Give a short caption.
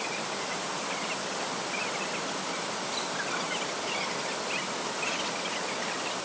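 A large waterfall in heavy flow, rushing steadily.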